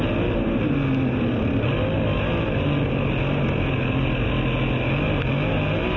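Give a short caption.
Sprint car's V8 engine, heard from inside the cockpit, running at low speed with its pitch rising and falling gently and repeatedly as the throttle is worked, under a steady rush of wind and noise.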